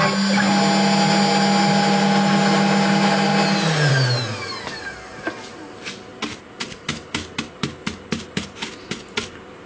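A SainSMART Genmitsu PROVerXL 6050 Plus CNC router's spindle runs steadily at the end of a pocketing cut, then winds down with a falling whine about four seconds in as the job finishes. A run of light clicks follows, about three a second for around three seconds.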